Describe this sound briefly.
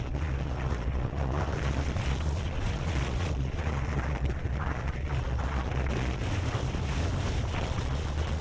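Strong wind on an action camera's microphone: a loud, unbroken deep rumble under a hiss.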